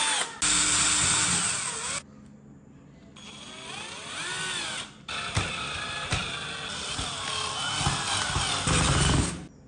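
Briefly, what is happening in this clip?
Cordless drill/driver driving small screws into a wooden chassis plate, in several short runs with the motor whine rising and falling as the trigger is squeezed and eased. A couple of sharp clicks come between the runs, and the last run is the loudest.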